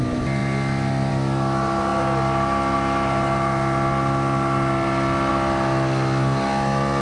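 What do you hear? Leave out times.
Motorboat engine running steadily with the boat under way.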